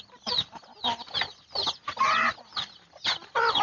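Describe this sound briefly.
A flock of black-meat chickens clucking and chirping as they feed, in many short calls one after another, some of them high chirps that slide downward.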